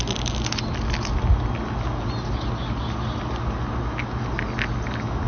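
Eastern chipmunk scrabbling on a woven wicker chair seat and handling seeds: a cluster of light clicks and scratches near the start, a dull thump about one and a half seconds in, and a few faint clicks later, over a low steady rumble.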